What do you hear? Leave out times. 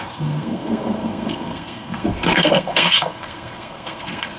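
Small plastic desoldering-braid spools handled and knocked together: soft rustling.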